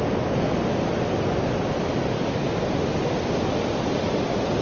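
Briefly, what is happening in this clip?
Ocean surf breaking and washing up a sandy beach, a steady, dense rush of water noise with no clear gaps between waves.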